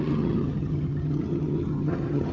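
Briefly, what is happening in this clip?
Honda XR100R's small single-cylinder four-stroke engine revving up and down as the dirt bike is ridden hard through a motocross track, its pitch rising and falling with each acceleration and shift.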